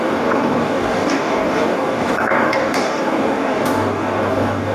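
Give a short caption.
Wire-mesh strainer ladle clinking against a steel pot and a ceramic bowl as cooked meat is lifted out and served, over a steady background hiss.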